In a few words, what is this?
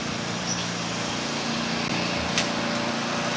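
engine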